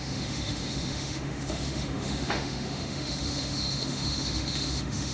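Steady drone of commercial kitchen machinery with a high, steady whine over it, and a couple of light clicks, one at the start and one about two and a half seconds in.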